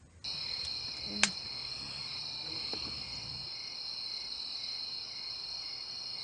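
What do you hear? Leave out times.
Night chorus of crickets and other insects trilling steadily in several high overlapping tones.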